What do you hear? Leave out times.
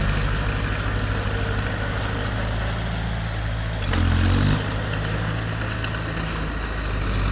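Heavy earthmoving machinery's diesel engine running steadily.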